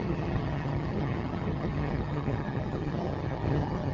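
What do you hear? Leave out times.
Interior running sound of a JR East E233-5000 series electric train: steady wheel-on-rail rumble at speed, easing slowly in level.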